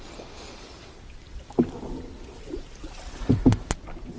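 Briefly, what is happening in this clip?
Canoe moving slowly through calm water: quiet dips and drips.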